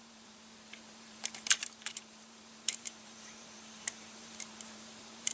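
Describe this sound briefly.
Light, irregular plastic clicks and taps as a LEGO turntable plate carrying minifigures is turned by hand, with fingertips tapping the studded plastic.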